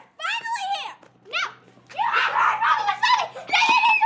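Girls shouting and screaming in high voices without clear words, with a longer, rougher scream about halfway through.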